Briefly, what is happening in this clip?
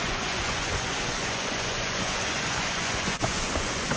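Steady rushing of a mountain stream's cascades and waterfall pools, with a few light footsteps on the trail.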